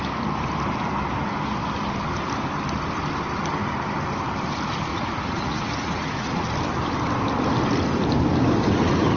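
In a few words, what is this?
engine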